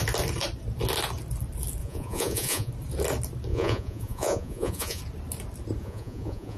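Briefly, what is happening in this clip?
A person eating close to the microphone: chewing and biting clicks.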